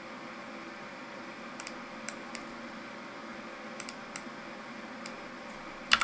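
Computer mouse and keyboard at work: a few faint scattered clicks, then a quick run of keystrokes near the end as a new value is typed in. A faint steady hum runs underneath.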